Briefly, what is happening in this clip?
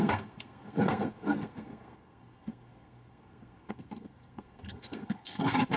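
Irregular clinks, knocks and rattles of small metal parts as an aluminium instrument plate with dial wheels is handled and a spanner is tried on its nuts.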